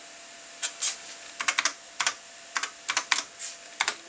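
Keys being pressed on a TRS-80 Model 4 keyboard: about a dozen separate key clicks in irregular groups, typing the DEVICE command at the LDOS prompt.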